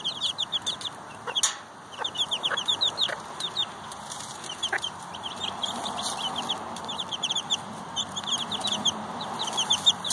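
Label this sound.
chicks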